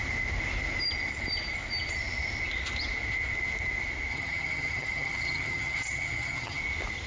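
Trackside ambience after a train has gone: a steady low rumble under a single high, steady whine that stops shortly before the end, with a few short bird chirps between about a half and two seconds in.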